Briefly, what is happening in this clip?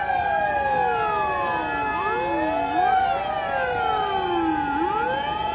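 Several Japanese fire and rescue trucks' sirens wailing together out of step.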